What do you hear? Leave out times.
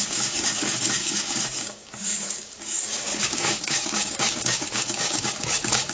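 Wire whisk beating pancake batter in a stainless steel bowl: quick, even strokes of the wires scraping and swishing through the batter against the metal.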